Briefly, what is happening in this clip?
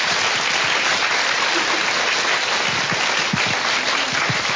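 Audience applauding, a dense, even patter of many hands clapping.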